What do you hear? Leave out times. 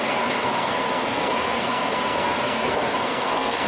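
Class 345 (Bombardier Aventra) electric train running between stations, heard from inside the carriage: a steady rolling noise with a steady whine and a few scattered clicks from the wheels over the track.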